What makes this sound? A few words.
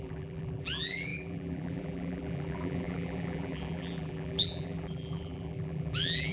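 canary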